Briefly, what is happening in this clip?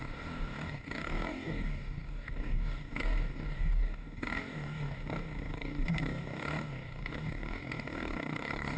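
KTM dirt bike engine revving up and down over and over as the bike climbs a rocky singletrack, with frequent clatter and knocks from the rocks and brush scraping against the bike.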